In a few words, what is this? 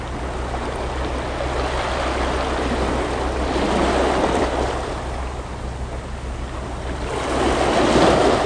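waves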